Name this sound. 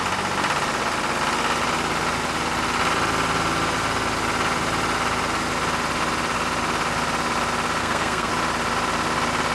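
tractor engine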